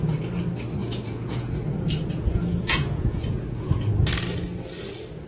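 Scattered light clicks and a short scrape of small metal parts and a screwdriver as a graphics card's cooler is taken apart, with the sharpest click about two and a half seconds in. A low steady hum runs underneath.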